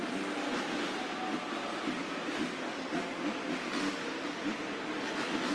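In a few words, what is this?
motorcycle engines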